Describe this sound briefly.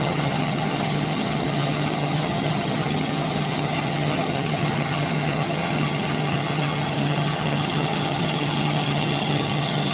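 CNC router spindle running steadily while cutting PVC foam board, a constant machine noise with several steady high tones over it.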